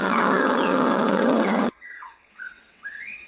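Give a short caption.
A big cat's roar played as a sound clip.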